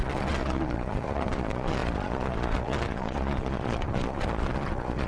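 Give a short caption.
Wind buffeting the microphone at the open door of a moving train, a steady loud rush with frequent crackles, over the running noise of the train on the rails.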